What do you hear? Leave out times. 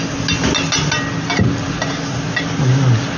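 Ceramic dinner plates being set down and moved about on a dining table.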